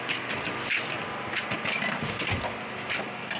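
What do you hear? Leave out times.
Stored household things being shifted and rummaged through.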